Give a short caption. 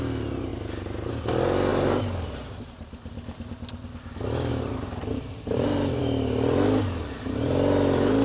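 1991 Yamaha XTZ 750 Super Ténéré's parallel-twin engine revving up and down in repeated throttle pulls as the bike works through slippery mud.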